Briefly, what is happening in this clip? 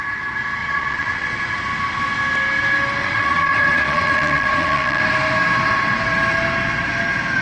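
Passenger railcar passing on the station track, its drive giving a steady multi-tone whine with one tone slowly rising as it gains speed.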